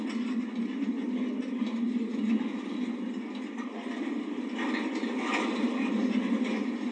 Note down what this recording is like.
Recorded at Llangloffan Fen Nature Reserve using a Zoom H4 & two home made contact mics clipped to the fence. Weather conditions were overcast & humid with a moderate wind & frequent gusts- which, together with surrounding grass, interact with the fence.